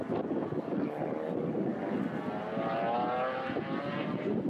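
A piston engine running somewhere past the microphone, its pitch rising for a moment about three seconds in, over steady background noise.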